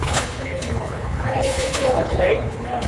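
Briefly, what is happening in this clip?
Steady low roar of glassblowing furnaces and a glory hole running.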